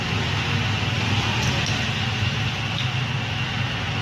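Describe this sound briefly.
A few faint, sharp plastic clicks and snaps as the electric fuel pump of a Toyota Avanza is worked loose from its in-tank filter housing, over a low steady background hum.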